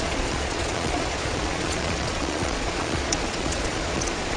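Steady rain falling, an even hiss with scattered sharp ticks of drops striking close by.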